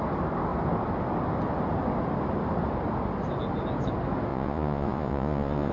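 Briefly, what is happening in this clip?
Steady outdoor rushing noise.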